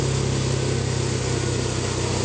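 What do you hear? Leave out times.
ATV engine running steadily under load as the pontoon-floated quad drives across open water, its spinning wheels churning up spray, with a constant hiss over the engine note.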